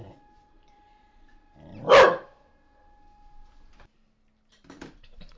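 A Welsh corgi barks once, a single sharp bark about two seconds in, with a few much fainter sounds later.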